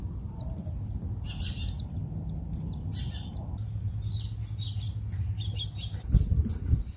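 Cockatiels chirping: short, high chirps scattered through, with two dull thumps about six and a half seconds in.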